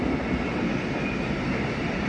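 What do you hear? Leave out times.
A long freight train of covered goods wagons rolls past, its steel wheels running on the rails with a steady rumble.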